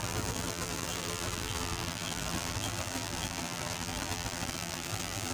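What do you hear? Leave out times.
Al-Ghazi diesel tractor engine running steadily under load, driving a thresher whose drum and blower add a steady rushing noise.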